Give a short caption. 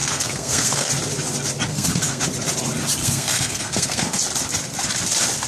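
Bull terrier running around on a trampoline.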